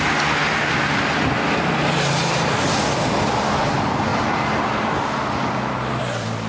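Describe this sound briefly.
Motorcycle and car engines of a race escort convoy running past at close range, their pitch shifting as they go by, over a steady rush of wind and road noise.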